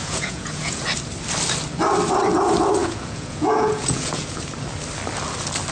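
Miniature schnauzers at rough play: a dog gives a quick run of small barks about one and a half seconds in, then one more short bark a second later.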